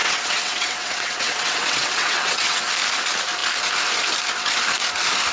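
Black Cat Wild Blue Yonder 200 g firework fountain spraying sparks: a steady hiss with faint crackling.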